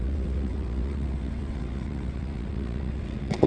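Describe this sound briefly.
Steady low hum of a gas station fuel pump, with a few sharp clicks and knocks from the pump nozzle and filler being handled.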